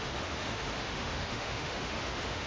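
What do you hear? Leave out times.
Steady rush of falling water from the waterfall, an unbroken even noise with no change in level.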